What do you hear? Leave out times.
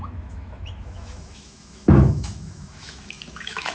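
Pieces of raw goose being lifted from a basin of water and set down in a large aluminium pot: a series of sharp wet thuds and knocks.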